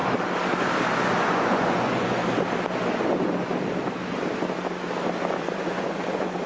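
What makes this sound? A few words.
police siren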